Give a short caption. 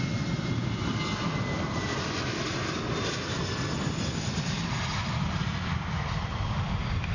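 Boeing 737-800's twin CFM56-7B turbofans at takeoff thrust as the jet accelerates down the runway.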